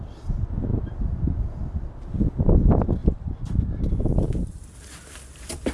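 Muffled rustling and uneven bumps of movement on a clip-on microphone, loudest about three seconds in. About a second before the end it drops to a quieter, steady hiss.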